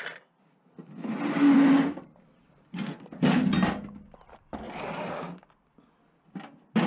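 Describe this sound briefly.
Irregular clanking and scraping of metal parts as a stainless steel barbecue is taken apart: a string of short, uneven bursts with quiet gaps between them.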